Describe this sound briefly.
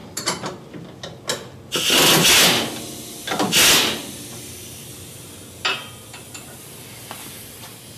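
Wrench and ratchet work on the sway bar end link nuts of a 2003 Ford Ranger, tightening them to even up the exposed thread on both sides: scattered metallic clicks and clinks.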